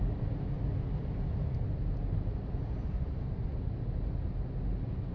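Four-wheel-drive truck driving on a snow-covered road, heard from inside the cab: a steady low drone of engine and tyres.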